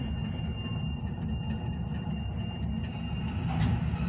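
Freight train of grain hoppers rolling away on the rails, a steady low rumble with a faint high whine that stops about three seconds in.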